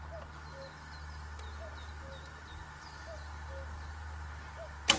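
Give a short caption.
Traditional Turkish bow shot.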